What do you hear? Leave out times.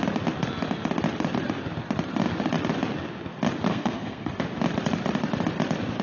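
Aerial fireworks display: rapid, overlapping bangs and crackles of shells bursting.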